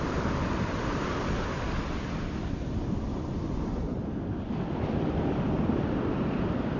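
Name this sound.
ocean waves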